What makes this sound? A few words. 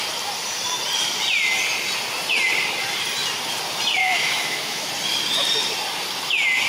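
animal call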